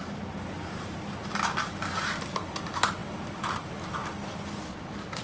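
Cardboard mouse glue trap and its packaging being handled and folded by hand: a scatter of short crinkles, taps and scrapes, the sharpest about three seconds in.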